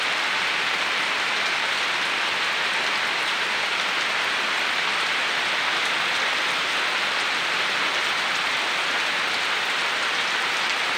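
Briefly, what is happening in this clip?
Heavy rain falling steadily on palm fronds, foliage and waterlogged ground.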